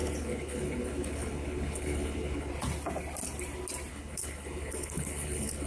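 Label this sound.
slime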